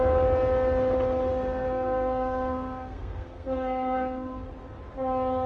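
Ship's horns sounding in blasts to salute a ship's side launch: one long blast with a second, lower horn joining, then two shorter blasts about a second apart. A low rush of water fades under the first blast.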